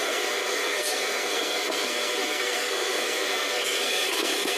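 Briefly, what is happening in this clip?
A steady machine-like hum and hiss, with scattered light clicks and knocks as the plastic sink drain trap and its fittings are handled.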